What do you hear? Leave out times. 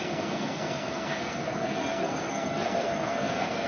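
Osaka Metro 23 series subway train (Mitsubishi GTO-VVVF) running between stations: a steady rumble of wheels on rail with a whine that rises slowly in pitch.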